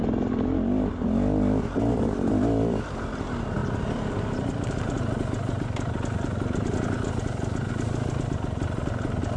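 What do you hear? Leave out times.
Motorcycle engine running continuously while being ridden.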